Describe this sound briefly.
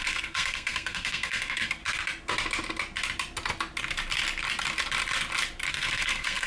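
HK Gaming GK61 60% mechanical keyboard with Gateron optical switches and double-shot ABS keycaps being typed on fast and continuously, a quick stream of key clicks with a few brief pauses, as a typing sound test.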